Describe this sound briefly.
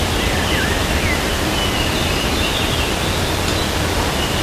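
Steady outdoor background noise with faint, high songbird chirps here and there.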